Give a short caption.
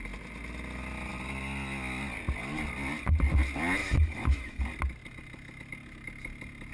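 Dirt bike engine revving up and down while riding a rough trail.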